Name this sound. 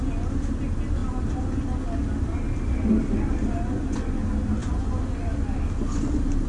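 train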